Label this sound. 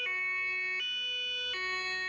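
fire engine siren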